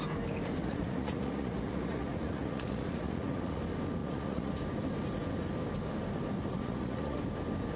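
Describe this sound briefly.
Steady cabin noise inside an Airbus A320-214 on final approach, heard from a seat over the wing: the rush of air past the fuselage and the hum of its CFM56 engines.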